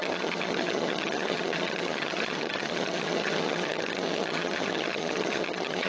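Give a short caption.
Motor scooter engine running steadily at cruising speed, with wind and road noise rushing over the machine.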